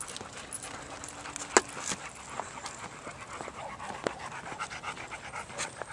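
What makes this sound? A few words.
dog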